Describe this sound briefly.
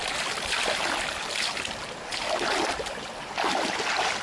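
Shallow stream water running.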